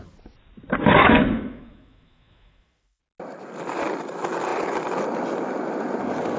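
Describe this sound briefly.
A skateboard on a concrete skate bowl.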